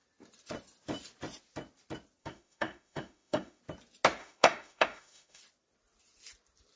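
Kitchen knife chopping raw meat on a round wooden cutting board: a steady run of knocks, about three a second, that stops a little before five and a half seconds in.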